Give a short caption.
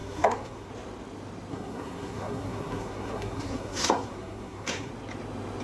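Kitchen knife cutting peeled potatoes on a plastic cutting board: about seven separate knocks of the blade striking the board, irregularly spaced, over a steady low hum.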